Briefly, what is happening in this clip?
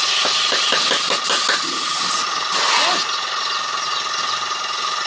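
Compressed-air gravity-feed paint spray gun hissing steadily as paint is sprayed in passes onto a steel almirah.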